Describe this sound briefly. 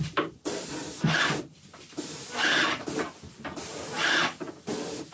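Graco X17 airless paint sprayer's gun, fitted with a fine-finish low-pressure tip, hissing as it sprays shellac-based primer.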